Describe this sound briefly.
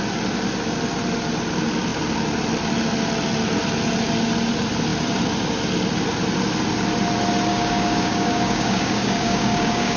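Pressure washer rig's engine running steadily, with the hiss of high-pressure water spraying concrete.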